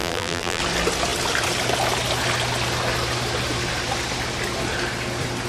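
Steady trickle of water from a garden pond, with a low steady hum underneath.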